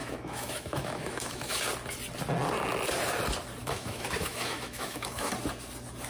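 Packaging being handled and opened: rustling and crinkling with many small clicks and knocks, busiest in the middle, with one sharp snap about three seconds in.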